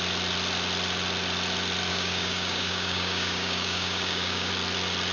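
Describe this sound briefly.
Six-cylinder stationary diesel irrigation engine running steadily under load, driving a 3300 gpm irrigation pump through a driveshaft. A constant even drone.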